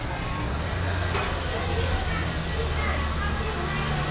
traditional markets, vendors selling sound
Sicun Rd, 后里-第一公有零售市場, 22 January